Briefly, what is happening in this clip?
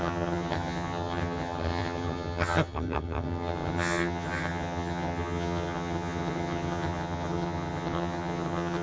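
Small motorcycle engine running steadily under way on a rough road.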